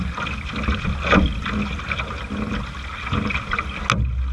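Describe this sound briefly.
Water sloshing and splashing against the metal hull of an aluminum canoe as it is paddled along.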